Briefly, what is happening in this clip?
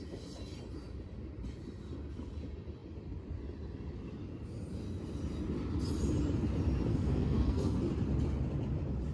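Freight train of tank cars and double-stack intermodal well cars rolling past at close range: a steady rumble and clatter of steel wheels on rail, with short, high wheel squeals now and then.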